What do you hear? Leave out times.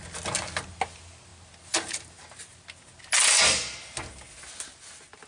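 Impact wrench hammering a 14 mm bracket bolt tight through a long socket extension, in four bursts.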